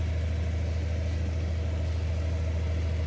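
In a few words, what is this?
bulldozer engine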